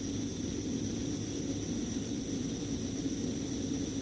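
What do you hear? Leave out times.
Gas torch burning steadily: a low rushing noise with a thin, steady high whistle over it, as the flame heats the hub of a radial fan impeller seized on its motor shaft.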